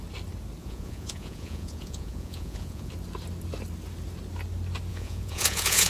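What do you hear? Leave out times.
Biting into and chewing a heavily breaded fried chicken sandwich: small crunchy clicks and crackles.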